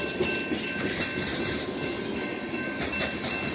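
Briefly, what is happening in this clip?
Freight train of loaded covered hopper grain cars rolling past, the wheels rumbling and clacking steadily over the rails. A steady high ringing tone from the grade-crossing signal bell sounds over it.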